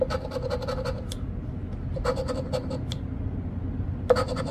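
Scratch-off lottery ticket being scratched with a poker-chip-style coin, in three bursts of quick rasping strokes.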